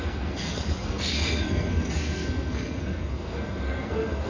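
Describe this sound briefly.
Freight train of covered grain hopper cars rolling past, a steady loud rumble of steel wheels on the rails with clickety-clack over the joints. A thin steady high whine runs through it.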